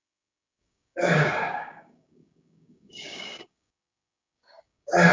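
A man's heavy, sighing exhales of effort while pressing a kettlebell lying on his back: three breaths about two seconds apart, the middle one fainter.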